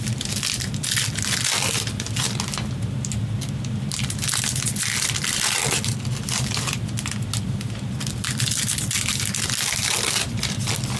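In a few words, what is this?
card pack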